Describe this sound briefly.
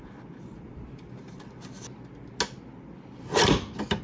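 Lever-arm paper trimmer cutting through sticker sheets.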